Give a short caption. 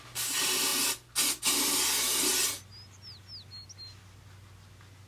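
An aerosol spray can hissing in three spurts.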